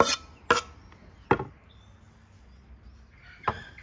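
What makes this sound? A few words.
knife chopping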